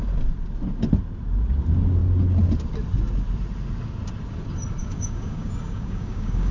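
Cabin noise of a lifted Honda SUV crawling slowly over a rocky dirt trail: a steady low rumble, with a few sharp knocks in the first second or so.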